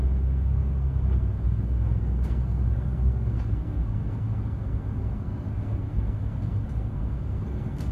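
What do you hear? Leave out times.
Volvo city bus driving, heard from inside the cabin.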